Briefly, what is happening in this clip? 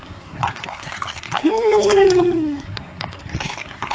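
Shallow seawater sloshing and splashing right at the microphone, which is held just above the surface, with many small splashes and droplet sounds.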